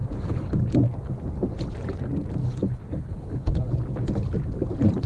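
Wind buffeting the microphone as a steady low rumble, with water lapping against a kayak's hull and a few sharp splashy knocks.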